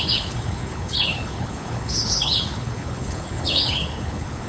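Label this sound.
bird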